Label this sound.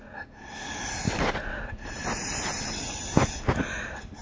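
blowing through straw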